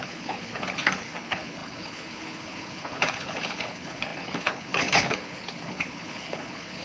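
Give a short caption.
Mahindra backhoe loader's diesel engine running steadily as the backhoe arm digs and scrapes loose soil.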